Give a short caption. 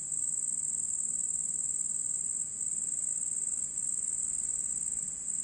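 Cricket trilling: a continuous high-pitched trill, broken by a few brief pauses.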